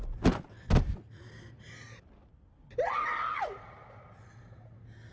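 Two hard blows landing about half a second apart, then a person's short scream of pain that rises and falls in pitch.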